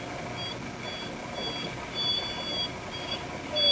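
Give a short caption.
Standard poodle puppy whining.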